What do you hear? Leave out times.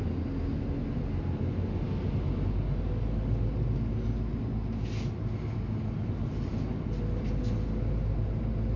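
Scania city bus heard from inside while driving: a steady engine and road rumble.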